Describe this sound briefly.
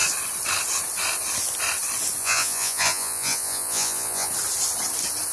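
Bulldog breathing hard and sniffing with its nose in loose dirt, in short, irregular puffs.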